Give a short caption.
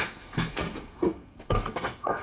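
Foil trading-card packs crinkling and rustling as they are handled, in irregular short crackles.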